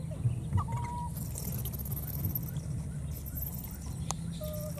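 A few short animal calls, one about a second in and a pair near the end, over a steady low rumble, with a single sharp click shortly before the end.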